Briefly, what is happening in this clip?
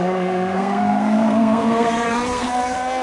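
Hill-climb race car engine at hard throttle, its pitch climbing in long pulls and dropping sharply several times as the driver shifts or lifts for corners.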